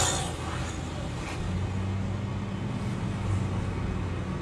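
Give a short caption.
Car cabin noise while driving on a city road: steady low rumble of engine and tyres, with a few short horn toots from traffic and several sharp knocks along the way.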